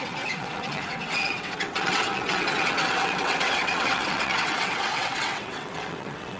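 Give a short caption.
Street traffic noise.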